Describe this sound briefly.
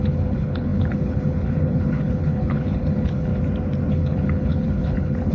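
Cat chewing and eating from a bowl: many small, quick clicks of its mouth and teeth. A steady low hum with a faint steady tone runs underneath.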